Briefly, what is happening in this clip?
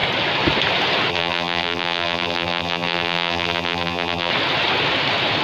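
Heavy rain falling on the surface of a creek.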